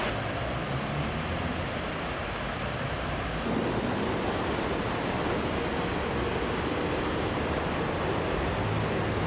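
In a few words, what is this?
weir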